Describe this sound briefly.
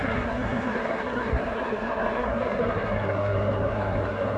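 Pressure washer motor running steadily with water spraying.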